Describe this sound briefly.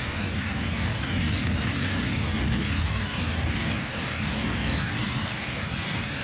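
Heavy rain pouring steadily, a constant hiss of drops on wet ground.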